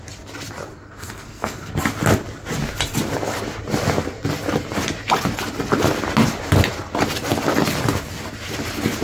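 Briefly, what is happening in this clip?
Scissors cutting through the fabric of a Wellensteyn Schneezauber jacket: a run of irregular snips with rustling of the material.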